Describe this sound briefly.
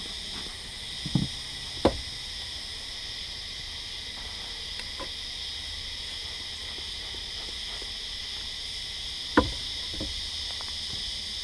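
Steady high-pitched chorus of insects such as crickets or cicadas.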